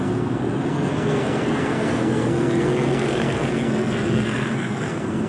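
Engines of several BriSCA F1 stock cars running hard as they race past in a bunch, a loud, continuous engine noise.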